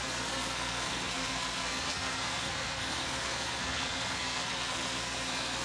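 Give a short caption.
Tractor-driven T5 soil machine running steadily: a constant engine drone with steady whining tones.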